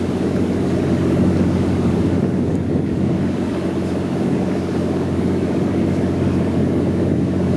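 Boat engine running with a steady low drone, over a constant hiss of wind and sea.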